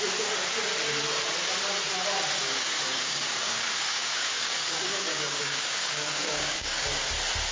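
Floodwater from a heavy downpour rushing across a floor and pouring down a stairwell, a steady loud hiss of running water. Faint voices are under it, and a low pulsing begins near the end.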